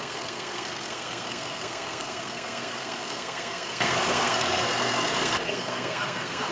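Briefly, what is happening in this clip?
Emergency vehicle engine idling steadily.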